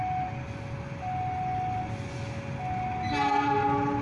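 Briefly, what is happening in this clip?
Railway level-crossing warning signal sounding a steady two-tone alternating chime.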